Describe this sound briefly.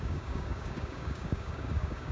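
Wind buffeting the microphone aboard a moving tour boat, a fluttering low rumble, with a faint steady hum of the boat's motor underneath.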